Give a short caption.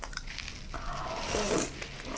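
Close-miked mouth sounds of biting and chewing braised pork off the bone: wet smacks and clicks.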